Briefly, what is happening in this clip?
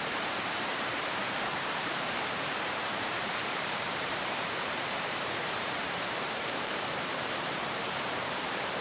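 Waterfall rushing over rock ledges: a loud, steady roar of whitewater with no let-up.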